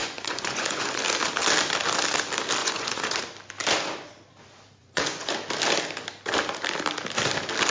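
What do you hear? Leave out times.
Plastic Lay's potato chip bags crinkling as hands grip and shake them and reach in, with crisp chips rustling in the bags and in the hand. The crinkling comes in long stretches broken by a few brief pauses.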